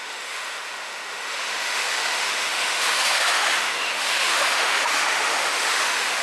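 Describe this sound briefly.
Sea surf washing onto a beach: a steady hiss of breaking waves.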